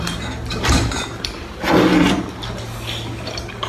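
Metal spoons knocking and scraping against stainless steel bowls: a sharp clink about a second in and another short scrape about two seconds in, over a low steady hum.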